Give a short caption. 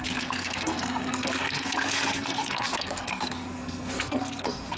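A border collie puppy splashing and pawing at the water in a plastic paddling pool.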